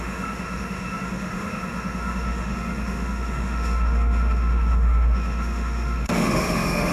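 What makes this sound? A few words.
diesel locomotive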